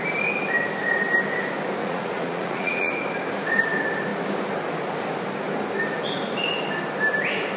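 A run of short, clear whistled notes that hop between a few pitches, over a steady hiss.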